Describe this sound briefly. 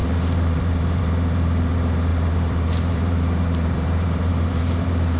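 John Deere 2038R compact tractor's three-cylinder diesel engine at high throttle, driving a Frontier 3-point PTO wood chipper.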